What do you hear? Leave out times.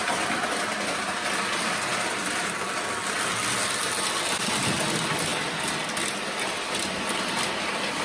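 Prewar Lionel tinplate electric toy train running steadily on three-rail track.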